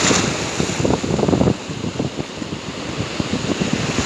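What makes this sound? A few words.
ocean waves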